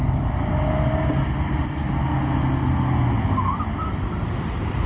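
Road traffic on a busy city street: car engines running with a steady low rumble and hum.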